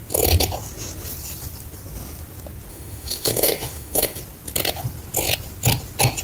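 Scissors cutting through cloth, faint: one cut about half a second in, then a quick run of sharp snips in the second half.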